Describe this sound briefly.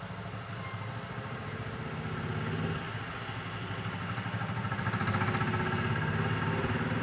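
Motor vehicle engine running steadily.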